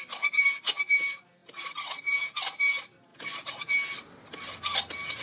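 Hand-turned valve seat cutter scraping metal as it cuts the valve seat of a new Eicher NC cylinder head, in four bouts of rasping strokes with short pauses between them. A steady high-pitched ring rides on the first two bouts.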